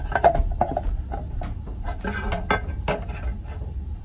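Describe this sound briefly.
Sheet-metal cover being fitted onto a steam boiler's control box: scattered metallic clicks, taps and rattles over a steady low hum.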